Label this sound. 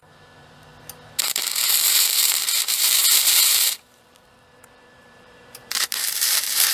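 welder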